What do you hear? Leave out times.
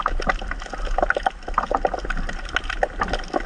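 Underwater sound picked up by a submerged camera: a constant crackle of sharp clicks.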